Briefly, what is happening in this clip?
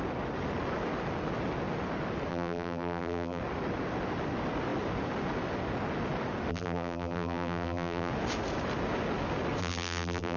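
Steady rush of wind and electric motor noise on the onboard microphone of a Black Stork FPV plane in flight.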